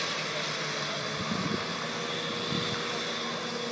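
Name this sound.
car engine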